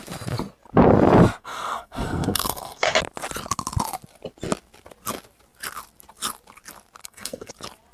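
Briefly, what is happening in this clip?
A person crunching and chewing a spicy crunchy snack close to a headset microphone, with irregular crunches and mouth clicks.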